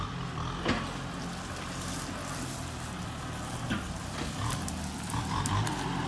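Kubota M6240 SUH tractor's four-cylinder turbo diesel engine running steadily as it pulls a disc harrow through dry ground, with a couple of faint knocks.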